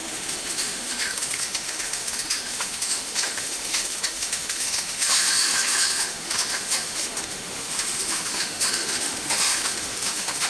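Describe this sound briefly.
Advancing a'a lava flow crackling, clinking and crunching as hardened blocks break off and tumble.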